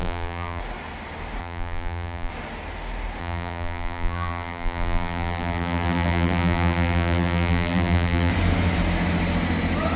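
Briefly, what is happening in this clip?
Class 165 diesel multiple unit 165029 pulling out of a station.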